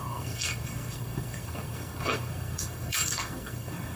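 A person quietly chewing a mouthful of bread topped with lasagna and pomegranate seeds, with a few faint crunchy clicks, the clearest about three seconds in.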